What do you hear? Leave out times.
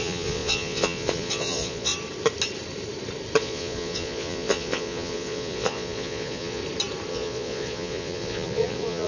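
Sliced onions frying in hot oil with whole spices in a steel pot, a steady sizzle.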